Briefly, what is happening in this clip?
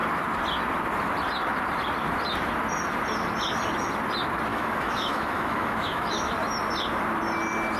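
Small birds chirping repeatedly over a steady background rush.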